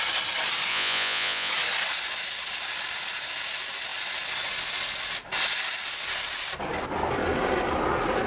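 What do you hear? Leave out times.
Oxy-fuel cutting torch hissing steadily as it cuts through sheet steel.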